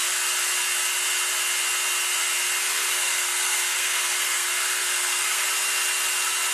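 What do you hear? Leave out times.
Proxxon MF 70 mini milling machine (CNC-converted) with its spindle running at high speed as a small end mill cuts aluminium: a steady, high-pitched whine with a hiss over it.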